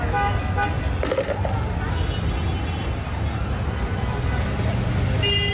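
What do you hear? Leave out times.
Busy street traffic with a steady low rumble and vehicle horns tooting several times.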